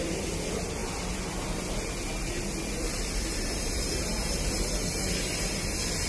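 Steady hissing background noise, even throughout, with no distinct knocks or calls.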